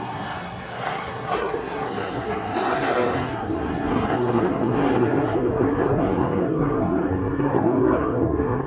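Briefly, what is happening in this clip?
Cessna 560 Citation Ultra business jet climbing out just after takeoff and passing overhead, its twin Pratt & Whitney JT15D turbofans at takeoff power.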